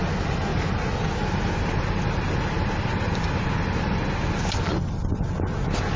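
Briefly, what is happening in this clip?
Car wash rinse spray hitting the car's side window and body, heard from inside the cabin as a steady rushing over a constant low rumble.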